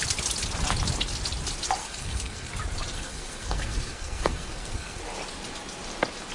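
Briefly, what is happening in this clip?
Water dripping and trickling off a mossy rock face into a small pool: many separate drops over a steady hiss of running water.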